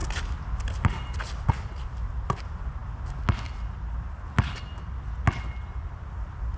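Molten GB3800 basketball bounced on an asphalt court: five sharp bounces at uneven intervals as the ball is dribbled into position, with a few faint taps and scuffs between them.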